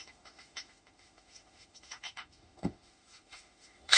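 Small scratchy clicks and rubbing of a moderator being unscrewed from the barrel of a Webley Alecto .177 multi-pump air pistol, with a soft knock about three seconds in. Near the end comes a short, loud rush of air as the pistol's pump arm is worked.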